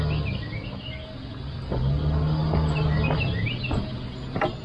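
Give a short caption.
Wooden concrete form braces and cleats being pried off a retaining wall form: four short, loud scraping screeches of wood and nails being pulled, with scattered knocks in between.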